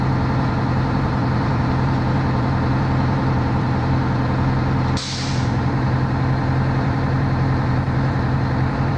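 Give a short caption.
Fire engine idling steadily at the curb, a constant low hum.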